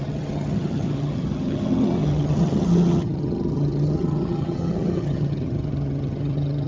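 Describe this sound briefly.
Street traffic: cars driving past close by with their engines running.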